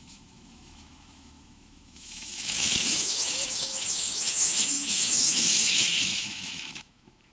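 A firework ground spinner from a Lesli Spinner Pack is lit and burns with a loud hiss for about five seconds. A whine rises quickly as it gets going, then sinks in steps before the spinner cuts out.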